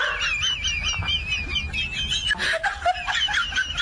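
A high-pitched, rapidly wavering scream of 'ahh', sounding sped-up and comic. It breaks off about two and a half seconds in and starts again.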